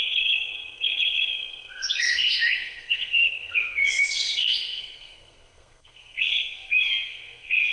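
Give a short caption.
Songbirds singing: phrases of short, quick chirping notes, repeated with brief pauses in between.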